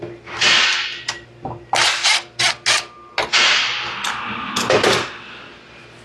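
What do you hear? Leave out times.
Hand tools being handled at a tool tray: a run of sharp clicks and clinks and short rustling swishes.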